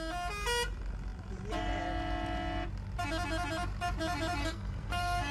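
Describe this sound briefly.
Newly fitted air pressure horn on a small goods auto playing a tune of short stepped notes.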